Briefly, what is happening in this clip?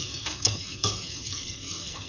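Wire whisk scraping and rattling rapidly against the inside of a stainless steel pot as béchamel sauce is whisked.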